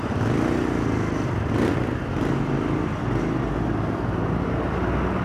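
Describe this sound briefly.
Royal Enfield Interceptor 650's 648 cc parallel-twin engine and exhaust, heard from the saddle while riding in traffic, the revs rising and falling repeatedly with the throttle.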